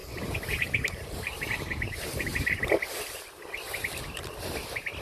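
High chirping in short, rapid trains of clicks, repeated again and again, over a low rumble.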